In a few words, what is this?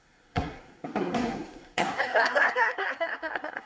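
swat and shriek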